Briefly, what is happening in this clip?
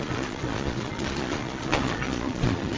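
Vintage Porto-built streetcar running along its tracks, heard from inside the car: a steady rumble from the wheels and trucks, with a few sharp clicks as the wheels pass over the rails.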